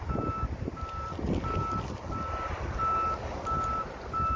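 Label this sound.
backup alarm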